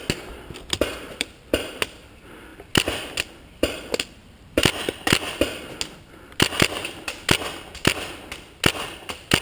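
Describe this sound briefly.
Paintball markers firing, sharp pops in quick irregular strings of two to four shots with short pauses between.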